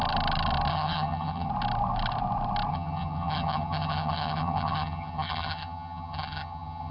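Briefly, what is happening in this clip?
Off-road vehicle's engine running along a rough dirt trail.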